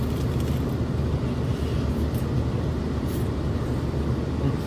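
Steady low rumble of a parked car's idling engine, heard from inside the cabin, with a few faint mouth sounds of chewing.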